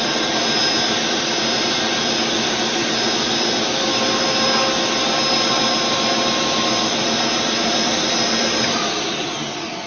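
Motenergy ME1004 48-volt brushed DC motor of an electric-converted riding mower running at a steady speed, a whir with a few steady high tones. Near the end it spins down, fading as its pitch falls.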